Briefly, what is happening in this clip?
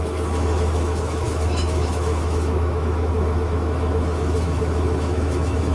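Lathe running steadily, a low hum with a steady higher tone above it.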